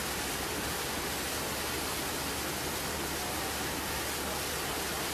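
Steady, loud rushing noise aboard a moving river boat, with wind on the microphone and the low hum of the boat underway.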